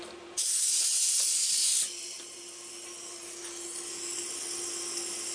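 Compressed air hissing loudly for about a second and a half as an air hose quick-connect fitting is coupled to a stud welder's pneumatic weld head. After that, a softer steady hiss of air continues.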